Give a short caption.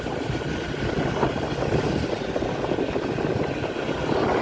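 Motorbike engine running steadily while riding.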